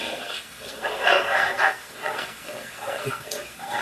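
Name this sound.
dog breathing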